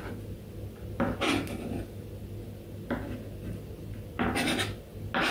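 A knife blade and hand scraping diced onion across a cutting board, sweeping the pieces into a pile: five short scrapes, one of them faint.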